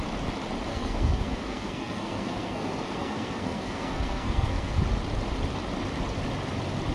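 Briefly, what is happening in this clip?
Steady rush of water running in a small creek.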